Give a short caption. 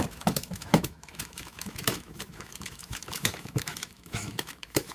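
A small dog scrambling in a clear plastic storage bin packed with wrapping-paper rolls. The plastic and paper give irregular crinkling, rustling and clattering knocks as it climbs in and shifts about.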